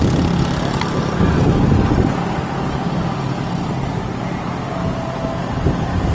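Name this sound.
engine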